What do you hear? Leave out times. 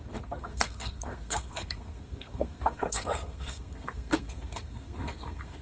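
Soft chewing of jjajang noodles, with wet mouth clicks throughout.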